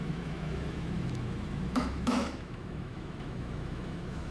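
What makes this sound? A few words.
screwdriver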